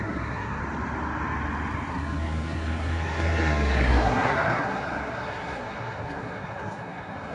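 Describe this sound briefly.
Road traffic: cars passing close by one after another.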